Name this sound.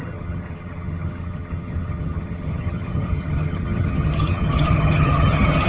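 freight train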